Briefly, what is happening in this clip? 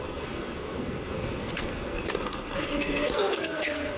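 Tennis ball being hit in a rally on a hard court.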